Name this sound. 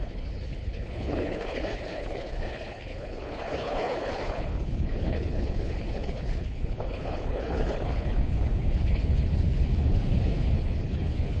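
wind and skis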